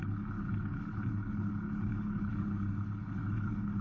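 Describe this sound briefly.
Several vintage two-stroke Vespa scooters idling together while stopped, their engines running steadily with small shifts in pitch.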